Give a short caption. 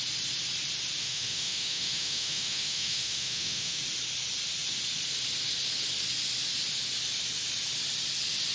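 Laser cutting machine cutting a stainless steel sheet: a loud, steady hiss of assist gas jetting from the cutting head, with a faint low hum beneath.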